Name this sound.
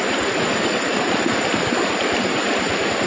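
stream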